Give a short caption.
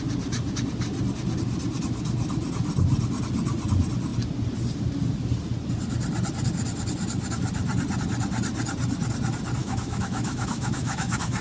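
Pencil scratching on paper in quick back-and-forth shading strokes, faint and continuous.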